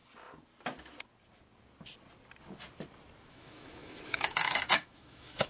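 Scattered clicks, taps and light knocks of handling on a wooden motor test rig as the camera is moved about, with a dense run of rattling clicks about four and a half seconds in.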